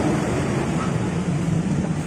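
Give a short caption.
A Hino GrandEcho 2 provincial bus drives slowly past with its diesel engine running steadily, over street traffic.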